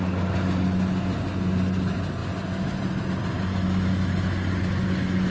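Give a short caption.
Kubota DC70 rice combine harvester running as it cuts rice: steady engine and threshing-machinery noise.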